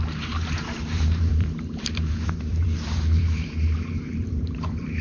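A low, steady motor hum that swells and fades every second or so, with scattered small clicks over it.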